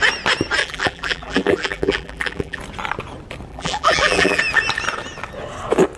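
Mukbang eating sounds: lip smacks and wet chewing clicks. Bursts of high-pitched giggling come near the start and again about three and a half seconds in.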